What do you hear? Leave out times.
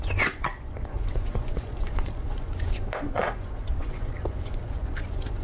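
Close-miked wet slurping and sucking as marrow is drawn out of braised lamb leg bones, with irregular mouth smacks and clicks of chewing.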